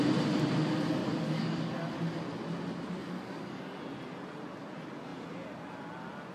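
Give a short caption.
A SkyTrain rapid-transit train passing at the station.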